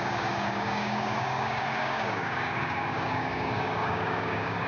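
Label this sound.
pickup truck engine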